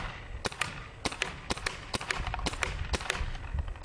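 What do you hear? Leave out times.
Empire Mini GS paintball marker firing shot after shot.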